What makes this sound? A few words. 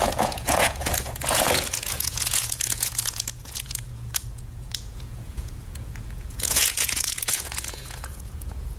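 plastic packaging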